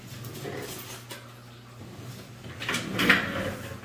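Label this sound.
handling noise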